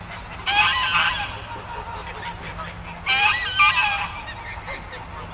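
Canada geese honking in two short bouts of several calls each, about half a second in and again around three seconds in.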